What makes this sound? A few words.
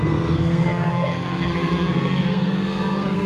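race car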